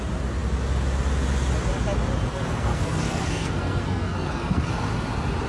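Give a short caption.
Steady road traffic noise from cars and other motor vehicles passing close by on a multi-lane road.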